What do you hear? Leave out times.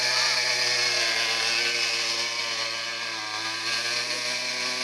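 Dual-sport motorcycle engine revved hard and held at high revs during a burnout, its rear tyre spinning on asphalt.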